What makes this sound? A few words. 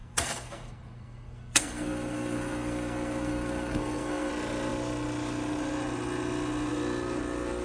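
espresso machine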